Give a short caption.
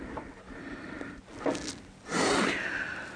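Sounds of hands working on an oil burner unit.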